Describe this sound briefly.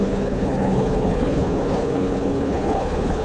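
Keihan electric train in an underground station.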